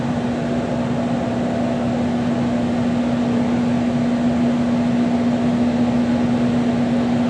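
Steady mechanical hum: one constant low tone over an even hiss, unchanging throughout.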